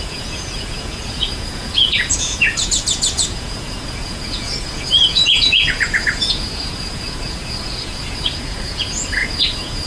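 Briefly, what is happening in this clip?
Birds singing.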